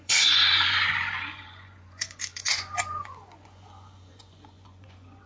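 Aluminium can of nitro cold brew oat milk latte cracked open: a sudden pull-tab crack and a hiss of released gas that fades over about a second and a half, followed by a few sharp clicks from the can.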